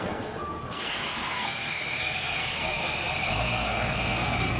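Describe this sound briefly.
Chevrolet Silverado HD diesel pickup at full throttle, straining under the load of a pulling sled.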